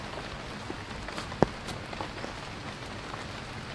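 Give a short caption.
Steady rain falling on a surface.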